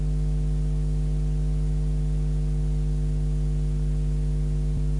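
Steady electrical mains hum with a ladder of overtones under a constant hiss, with no crowd or game sound, the empty audio of a videotape playback. A faint click comes near the end.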